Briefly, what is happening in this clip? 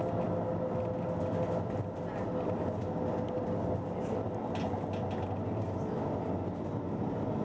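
Tram running, heard from inside the car: a steady rumble of wheels on rails with an electric motor whine that slowly falls in pitch, and a few light clicks.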